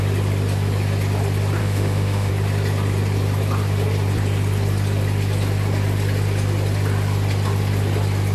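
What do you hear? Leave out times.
A pump humming steadily at a low pitch, with water trickling faintly over it.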